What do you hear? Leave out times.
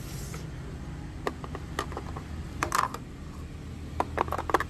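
Batteries being taken out of a portable radio's battery compartment and put down on a wooden desk: a string of irregular clicks and clunks from the metal-cased cells and the plastic compartment cover.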